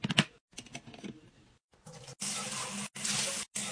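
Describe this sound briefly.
Dry pet kibble poured from a plastic container into a stainless steel bowl.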